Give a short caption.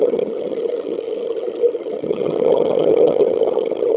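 Underwater scuba breathing through a regulator.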